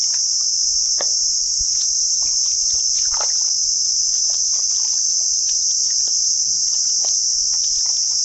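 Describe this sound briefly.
Steady, high-pitched chorus of insects.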